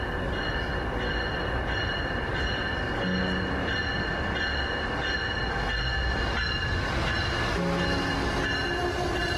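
A passenger train moving through an underground station: a steady low rumble with constant high-pitched whining tones over it. Two short, low horn-like tones sound about a third and two thirds of the way in, and a longer low tone begins near the end.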